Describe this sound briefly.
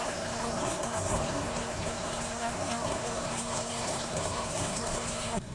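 Thick coconut-milk sauce with chicken feet simmering in a pan, bubbling with a steady stream of small pops and crackles over a faint steady hum.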